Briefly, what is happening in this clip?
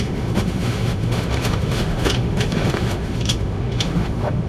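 A tissue rustling as it wipes built-up lint and debris off a plastic rotary cutter.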